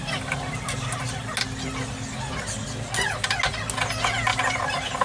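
Screwdriver turning out the mounting screws of a desk caster: scattered light metal clicks and scrapes, with a sharp click about one and a half seconds in and a louder one about three and a half seconds in, over a steady low hum.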